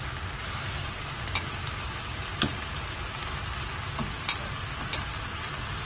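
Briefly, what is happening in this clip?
Garlic chives, carrot and onion sizzling steadily in a nonstick frying pan as they are stir-fried, with scattered sharp clicks and knocks of the tongs against the pan.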